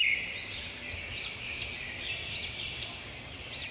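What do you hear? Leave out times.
Steady high insect chorus of crickets or cicadas.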